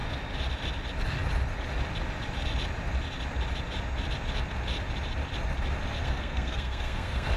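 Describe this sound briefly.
Wind rushing over the microphone while riding a LiveWire electric motorcycle, with the faint whine of its electric motor slowly drifting in pitch as the speed changes.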